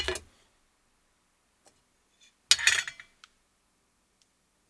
Sound effects > Objects / House appliances
OBJCont Small-Tin2 Desk
Recorder located above the desktop but attahced to the dekstop appox 2 feet away from the tin. Unclear if the low end is physical transfer through the desk/mount of just the echo/reverb from below the desk. I am leaning toweard the later given how small/lightweight the tin is.